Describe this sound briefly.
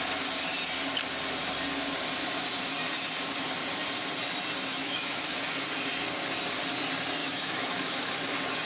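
Machine cutting a white plastic feed screw: a spinning cutter shaves the helical flights of the screw turning in a lathe.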